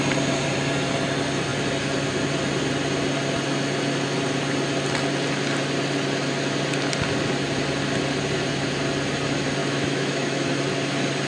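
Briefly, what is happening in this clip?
Domestic cat purring steadily, very close to the microphone, over a constant background hum.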